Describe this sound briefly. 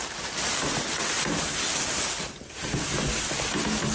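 Plastic wrapping rustling and crinkling as a large figure is pulled out of its bag and handled, with a few short knocks.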